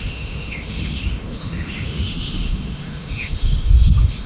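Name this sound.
songbird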